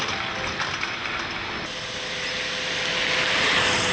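Road and wind noise of a moving car: a steady rushing hiss over a low rumble, growing slightly louder near the end.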